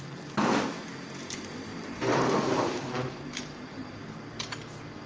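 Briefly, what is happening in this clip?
Metal kitchen tongs clinking and scraping against a wire grill rack over a gas burner as grilled prawns are lifted onto a plate.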